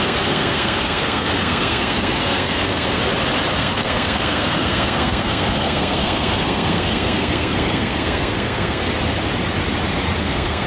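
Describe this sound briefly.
Rushing water of a mountain waterfall and the rocky stream below it, a steady hiss.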